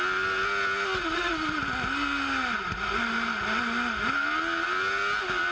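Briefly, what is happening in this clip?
Onboard sound of a single-seater race car's engine driven hard, its pitch climbing and falling over and over, with several short sharp dips between climbs.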